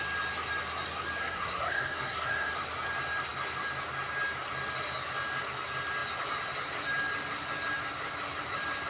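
Demag AC 80-1 all-terrain mobile crane's diesel engine running steadily as the crane creeps in reverse, its reversing alarm giving an evenly repeating high beep. The engine's low hum drops in pitch about six and a half seconds in.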